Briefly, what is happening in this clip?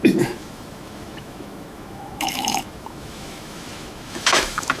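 A person sipping a drink from a glass, with short slurps, swallows and small clicks. Several brief throaty burp-like sounds fall in pitch.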